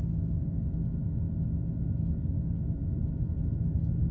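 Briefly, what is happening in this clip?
Airbus A330's Rolls-Royce Trent 700 turbofans at takeoff thrust during the takeoff roll, heard inside the cabin as a loud, steady rumble with a steady low drone.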